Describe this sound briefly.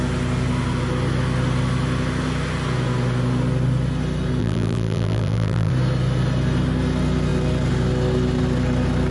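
Scag Tiger Cat II zero-turn mower running steadily while mowing, its engine and deck noise swelling and fading as it travels back and forth across the lawn.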